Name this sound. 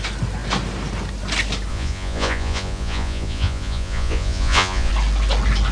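utensils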